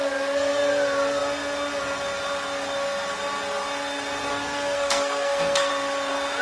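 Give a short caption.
Yale ERP30 electric forklift driving back and forth: its motor whine glides up and down in pitch as it speeds up and slows, over a steady high hum, with a few sharp clicks.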